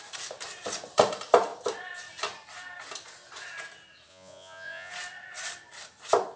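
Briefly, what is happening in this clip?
A silicone pastry brush dabbing and stroking fat onto sheets of phyllo dough in an aluminium baking tray: soft brushing with scattered clicks and knocks against the tray.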